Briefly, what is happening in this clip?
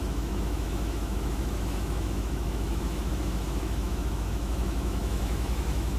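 Steady, loud engine drone from a crew launch boat running at speed alongside a moving ship.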